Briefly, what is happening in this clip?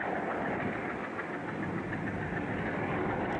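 Pair of MLW diesel locomotives hauling a heavy container freight train, their engines running steadily under load, with wheels ticking along the rails.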